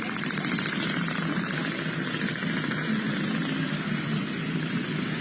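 An engine running steadily, with a fast, even pulsing in the first half.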